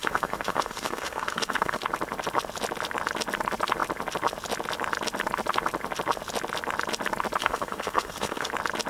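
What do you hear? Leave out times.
Water boiling, a steady dense bubbling that does not change.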